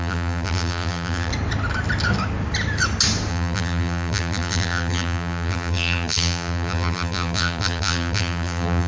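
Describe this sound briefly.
A pair of budgerigars chattering and warbling: quick chirps and squawks running on and off throughout, over a steady low hum.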